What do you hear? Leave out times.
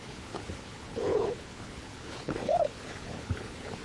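Domestic cat purring steadily close by.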